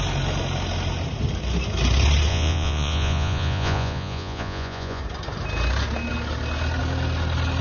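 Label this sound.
backhoe loader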